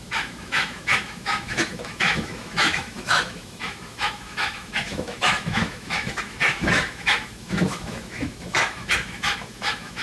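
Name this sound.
dog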